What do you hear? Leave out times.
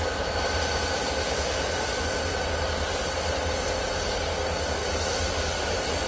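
CSX GE ES44AH diesel locomotives running light through the yard, their V12 diesel engines giving a steady low drone with a thin steady whine over it.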